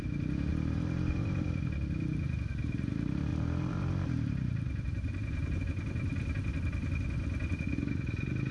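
ATV engine running under load through mud and water, revving up and down a couple of times between about one and a half and four seconds in, with a steady high whine throughout.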